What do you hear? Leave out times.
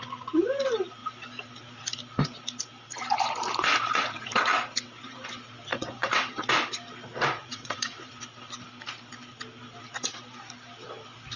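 Eating sounds: crispy fried chicken (Jollibee Chickenjoy) being torn apart by hand, with scattered clicks and taps of a spoon and fingers against a plate and a couple of short crackling patches.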